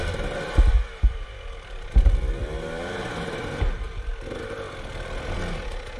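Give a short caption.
Enduro dirt bike engine revving up and down in repeated short bursts as it is ridden over rocks.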